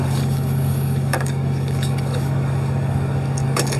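A steady low motor hum, with a few light knocks about a second in and near the end.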